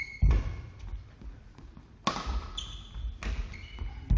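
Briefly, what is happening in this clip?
Badminton singles rally.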